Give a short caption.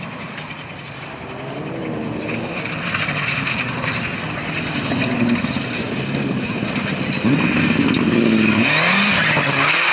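Mitsubishi Lancer Evolution rally car's turbocharged four-cylinder engine approaching at speed, its pitch rising and falling several times through gear changes and lifts.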